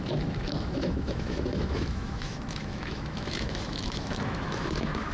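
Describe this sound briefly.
Plastic hull of an Ultraskiff 360 round boat being rolled on its edge over a guardrail and along a gravel path, knocking, thumping and scraping irregularly.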